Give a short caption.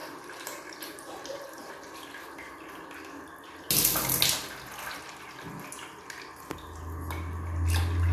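Tap water pouring in a steady stream into a plastic bucket half full of water, with a few brief splashes.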